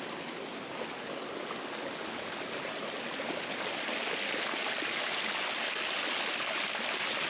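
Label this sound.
creek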